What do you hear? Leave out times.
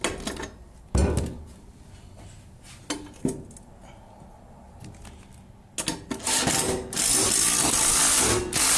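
Makita cordless impact tool hammering a lawn mower's blade bolt tight.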